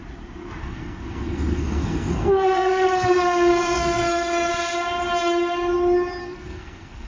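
WAP4 electric locomotive running through the station: its rumble grows louder as it comes close, then its horn sounds one long blast of about four seconds as it passes, and the train noise falls away once the horn stops.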